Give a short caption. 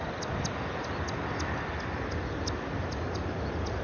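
The General Electric GE90 turbofan engines of a Boeing 777-300ER give a steady jet roar during the landing rollout just after touchdown.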